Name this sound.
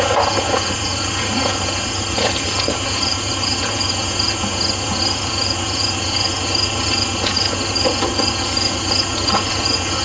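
cricket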